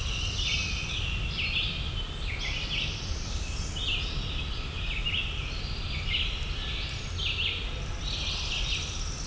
Soundscapes > Nature
AMBForst-Summer Morning Hiking Trail in National Forest, birdsong, passing hiker, 9AM QCF Mammoth Cave Sony M10
A Hiking Trail in Mammoth Woods National Park, Summer Morning, 9AM, birdsong, passing hiker.
bird, birds, birdsong, field-recording, forest, nature, summer, woods